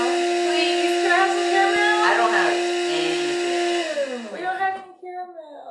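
Built-in grinder of a grind-and-brew coffee maker running loudly at a steady pitch as it grinds the coffee, then cutting out about four seconds in and winding down. Laughter over it.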